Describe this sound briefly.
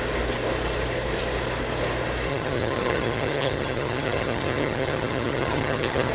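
Raw soap batter pouring in a thin stream from a plastic jug into a plastic soap mould, over a steady background hum. A few small clicks.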